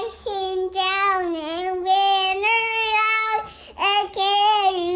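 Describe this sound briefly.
A toddler girl singing unaccompanied in a high, clear voice.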